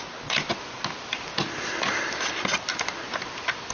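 Hand screwdriver working a small screw into an Apple TV's metal case: a run of irregular light clicks and ticks as the tip turns in the screw head, louder in the first two seconds and fainter after.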